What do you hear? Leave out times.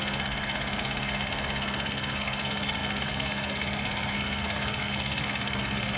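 Steady drone of a small water pump and a falling water jet running continuously, with a few constant hum tones.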